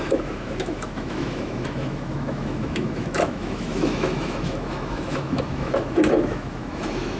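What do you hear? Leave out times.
Handling noises from wiring a heat press's control board by hand: scattered small clicks, taps and rubbing as spade connectors are pushed onto the board's terminals and the board knocks against its metal housing.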